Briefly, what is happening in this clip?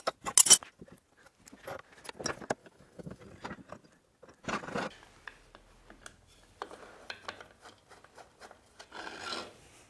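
Intermittent metallic clinks, knocks and scrapes as the parts of a Record Power DML320 wood lathe and the spanners and Allen keys used on them are handled and fitted together.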